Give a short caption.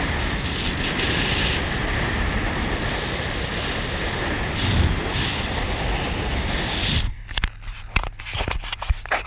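Steady rush of wind on the microphone mixed with road and engine noise from a vehicle driving at speed on a paved highway.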